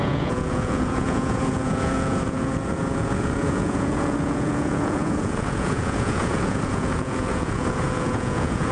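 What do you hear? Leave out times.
Suzuki Hayabusa's inline-four engine revving up hard.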